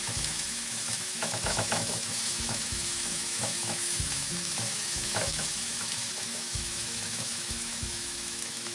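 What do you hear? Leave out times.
Diced potatoes sizzling as they fry in oil in a nonstick frying pan. A wooden spatula scrapes against the pan now and then as they are stirred.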